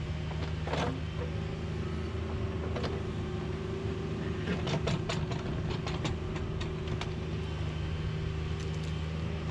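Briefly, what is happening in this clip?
Cat 304 mini excavator's diesel engine running steadily under digging load, with scattered knocks and scrapes from the bucket working in the trench soil.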